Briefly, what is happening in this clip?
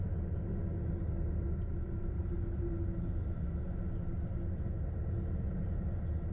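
Heavy truck driving at a steady speed on a snowy road: a constant low engine drone and road rumble that holds the same pitch and level throughout.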